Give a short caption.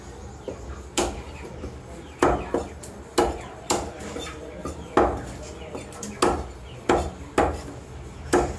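Butcher's cleaver chopping raw chicken on a wooden log chopping block: sharp thuds of the blade going through meat and bone into the wood.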